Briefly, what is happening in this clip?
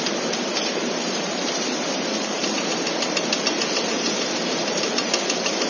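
Steady rushing noise.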